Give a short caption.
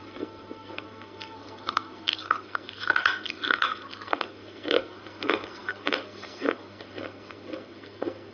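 Crunching and chewing of brittle baked-clay (terracotta pot) shards.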